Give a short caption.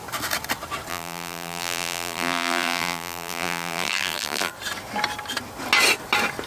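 Sea snail shells clicking and clattering against each other, an aluminium mess tin and a wooden slat table as they are handled with chopsticks.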